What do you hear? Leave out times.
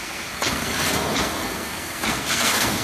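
Automatic sheet-metal HVAC duct production line running, with sheet steel feeding through its rollers.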